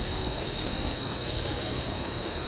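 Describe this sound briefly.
Steady high-pitched insect chorus, trilling without a break at two even pitches.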